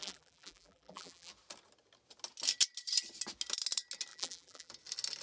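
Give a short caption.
Steel rods and plastic parts of an Anet A8 3D printer kit being handled and fitted together by hand, making a run of irregular clicks, clacks and rattles.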